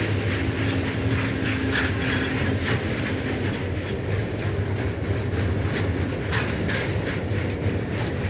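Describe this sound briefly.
Vinyl record playback of a steam locomotive recording: the continuous rumble and clatter of a train under way.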